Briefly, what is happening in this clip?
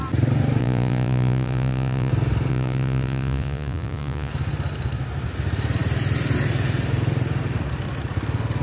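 Street traffic of small motorbikes running and passing, heard as a steady low engine drone, with people's voices in the background.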